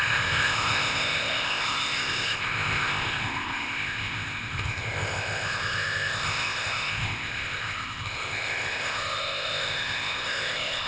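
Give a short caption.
Two-stroke kart engine at racing revs, recorded onboard.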